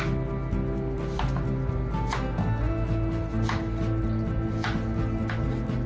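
Chef's knife slicing a carrot into thin strips on a bamboo cutting board: six sharp knocks of the blade against the board, unevenly spaced about once a second.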